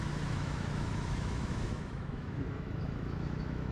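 Motorcycle ride through city traffic: the engine runs steadily under a rush of wind and road noise, and the high hiss eases off about halfway through.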